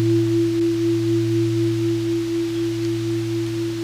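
A steady low sustained tone with a second, higher tone above it, slowly fading: a meditation drone of the kind used as background for guided meditation.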